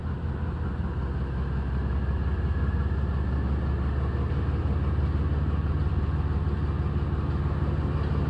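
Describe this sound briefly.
Diesel locomotive engine running with a steady low throb that grows gradually louder.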